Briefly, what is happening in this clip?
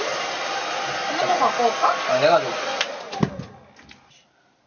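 Handheld hair dryer blowing steadily as it dries long hair.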